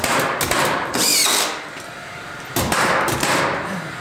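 Cordless drill driving screws into an OSB subfloor, its motor whining up and down with each screw, mixed with the sharp cracks of a cordless nail gun firing nails into the same panel.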